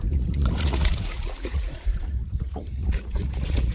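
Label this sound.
wind noise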